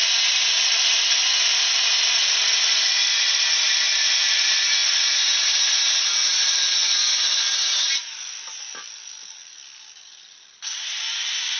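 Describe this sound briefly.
Angle grinder with a thin cut-off wheel cutting through a Volkswagen transmission case's bell housing: a loud, steady, high-pitched grinding.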